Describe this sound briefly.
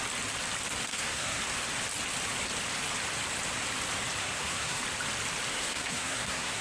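Steady rushing of a small shallow stream.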